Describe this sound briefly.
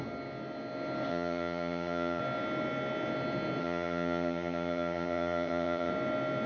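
Ship's deck crane machinery running, heard inside the operator's cab: a steady whine with several tones over a hum.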